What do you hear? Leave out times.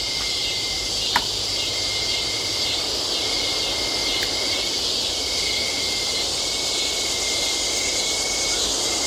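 Insects singing.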